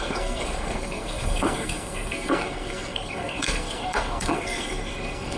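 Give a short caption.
Metal airsoft V2 gearbox shell halves and internal parts clicking and knocking as the shell is closed up by hand: scattered light knocks.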